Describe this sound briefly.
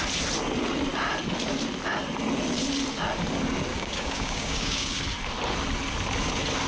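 Wind rushing over an action camera's microphone as a Trek Fuel EX 9.8 full-suspension mountain bike descends a wet dirt trail. The tyres rumble over the ground, with frequent short knocks and rattles as the bike hits bumps.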